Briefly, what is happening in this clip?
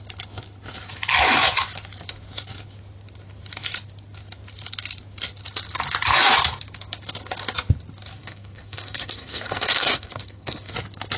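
Clear sticky tape pulled off the roll in three short rips, with paper and tape crinkling between them as pieces are pressed on.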